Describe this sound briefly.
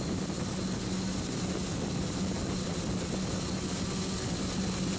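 FPV model aircraft's motors and propellers running steadily, heard from its onboard camera.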